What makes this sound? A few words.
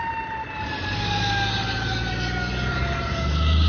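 fire truck siren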